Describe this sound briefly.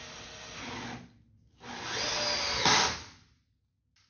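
Cordless screwdriver running in two bursts, driving self-tapping screws into the ceiling profile.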